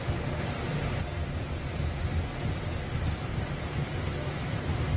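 Small cascading waterfall pouring over rocks into a pond: a steady rush of falling water with a deep churning rumble underneath.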